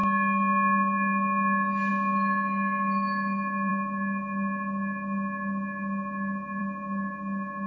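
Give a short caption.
Hand-held brass singing bowl ringing and slowly fading: a low hum with a wavering beat under several higher overtones.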